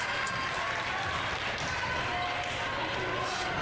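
Low murmur of crowd and players in a gymnasium during a stoppage in play, with a few faint knocks of a basketball bouncing on the hardwood court.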